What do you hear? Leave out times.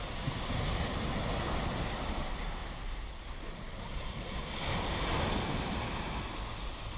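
Small sea waves breaking close by on a sandy shore and washing in around rocks.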